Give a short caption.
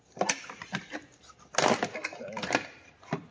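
Plastic LED fog light assembly being pressed into the plastic front bumper opening, its housing and tabs clicking and knocking against the bumper in several short clusters.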